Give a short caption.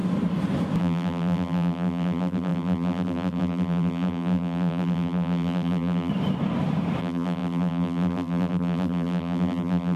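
Steady, loud rush of the air blower and flame of a blown-air, drip-style waste-oil burner firing into a 60-litre steel drum furnace, with a faint steady tone above it. The fire is catching and building on its first feed of oil.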